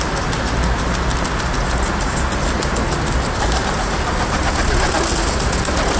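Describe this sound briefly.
Pigeons cooing softly, over a steady low background hum with faint ticking.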